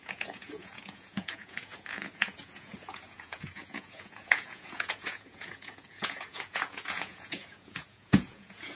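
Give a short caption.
Paper being folded and creased by hand: scattered soft crinkles and rustles.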